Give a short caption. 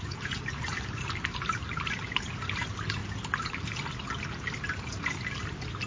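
Pump-fed garden bird-bath fountain trickling steadily, water splashing into the basin with many small drips.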